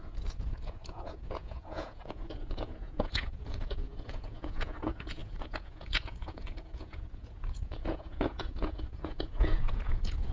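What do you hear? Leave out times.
Close-miked chewing and crunching of a mouthful of rice with stir-fried prawns and vegetables, full of irregular wet mouth clicks and crackles.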